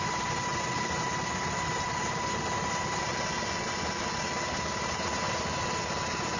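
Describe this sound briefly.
Helicopter engine and rotor noise heard from aboard the aircraft: a steady, even drone with a high whine on top.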